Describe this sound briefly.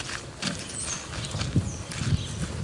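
A boar grunting low as it is walked over grass.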